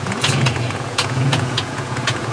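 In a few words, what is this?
clicks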